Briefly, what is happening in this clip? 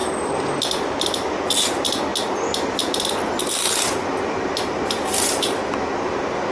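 A cicada being batted and mouthed by cats on a wooden floor: irregular dry clicking and rattling.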